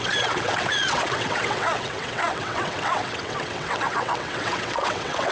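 Gulls calling repeatedly: short, falling cries, the first few more drawn out and later ones quicker, over the steady rush of river water.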